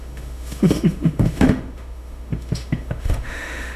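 Light metal clinks and taps of a screwdriver and small brass screws against a Zenith carburetor body as the throttle butterfly screws are set in by hand, a scatter of short irregular clicks.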